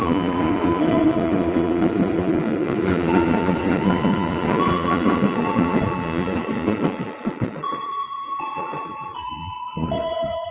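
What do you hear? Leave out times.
KRL commuter electric train running past the platform and away, with a steady rumble of wheels and carriages on the rails.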